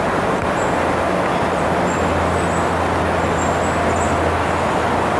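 Steady road and engine noise of a vehicle on the move, a continuous rushing with a low drone underneath.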